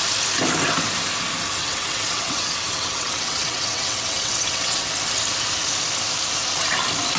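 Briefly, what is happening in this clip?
Potato fries sizzling in hot oil in a frying pan, a steady hiss.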